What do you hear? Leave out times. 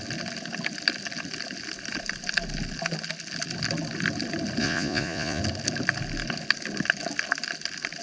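Underwater coral-reef soundscape: a dense, steady crackle of countless tiny clicks.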